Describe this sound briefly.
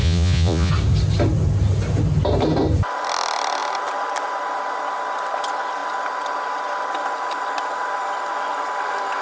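A bamboo wok brush scrubbing a hot, steaming wok with water: scraping and knocking against the iron.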